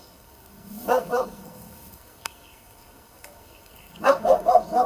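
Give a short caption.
American Staffordshire terrier growling low and breaking into short barks: a single bark.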